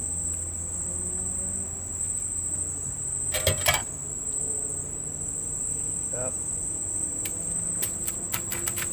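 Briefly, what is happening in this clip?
Steady high-pitched trill of an insect chorus.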